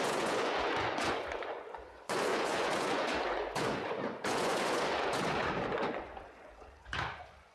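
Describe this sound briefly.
Fireworks display.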